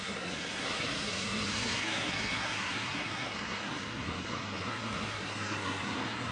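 Steady street traffic noise, a continuous rush of passing cars with no distinct events.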